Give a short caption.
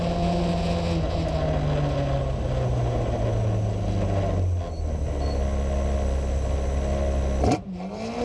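Competition car's engine heard from on board.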